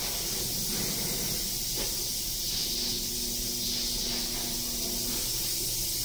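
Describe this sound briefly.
Air-powered spray gun hissing steadily as it sprays Gatorhyde spray-in bedliner, with a steady low hum underneath.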